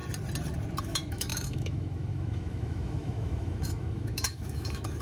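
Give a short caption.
Metal spoon clinking against a stainless steel cup as drink ingredients are stirred.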